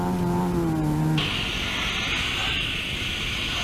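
Rally car engine running at steady revs as the cars pull away up the stage road. About a third of the way in the engine note cuts off abruptly, leaving a steady hiss.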